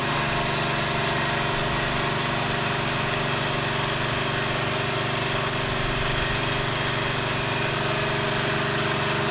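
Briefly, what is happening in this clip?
A small engine, most likely the stall's generator, running at a steady idle.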